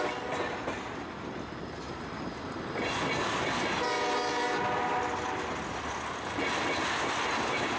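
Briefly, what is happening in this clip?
A Norfolk Southern ethanol tank train passing, led by an SD70M-2 and a GE Dash 9 diesel: engine rumble and wheels clacking over the rail joints.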